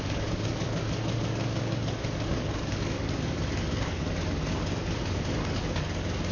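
Wright R-1820 Cyclone 9 nine-cylinder air-cooled radial aircraft engine running steadily on a test stand.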